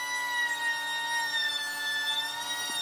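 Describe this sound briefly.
A cordless impact driver drives screws into wood in short bursts, with knocks between them.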